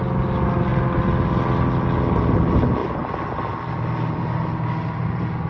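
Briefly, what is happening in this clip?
Single-engine propeller light plane flying over after takeoff: a steady engine and propeller drone that grows louder as it approaches, peaks, and slides down in pitch as it passes overhead.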